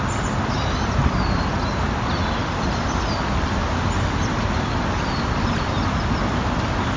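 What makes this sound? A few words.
birds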